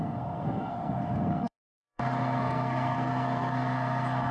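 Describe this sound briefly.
A steady engine hum holding a constant pitch.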